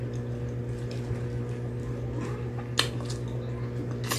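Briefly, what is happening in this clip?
Eating sounds: fingers picking grilled tilapia out of its banana-leaf wrapping and a mouth chewing, with scattered small wet clicks and crackles. A steady low hum runs underneath.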